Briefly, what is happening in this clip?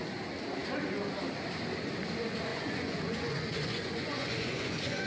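Platform crowd chatter over the slowly rising rumble of an approaching electric suburban local train.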